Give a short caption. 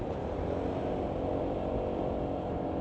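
Honda PCX 125 scooter's single-cylinder four-stroke engine running while riding, with wind and road noise. It eases off and picks up again several times.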